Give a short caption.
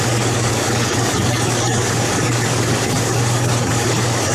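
Jeep Cherokee XJ engine idling steadily in neutral, run so the transmission fluid level can be checked on the dipstick.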